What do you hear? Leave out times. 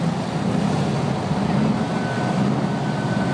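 Monster truck engine running and revving in an arena, under steady crowd noise.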